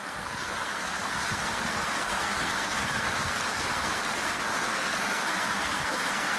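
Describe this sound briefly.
Small mountain stream running over rocks, a steady rushing of water.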